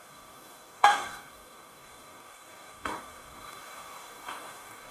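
A small steel bowl knocks sharply once against the rim of a pressure-cooker pot as chopped coriander is tipped into crab curry, followed by lighter clinks and scrapes of a steel spoon stirring it in, over a faint steady sizzle.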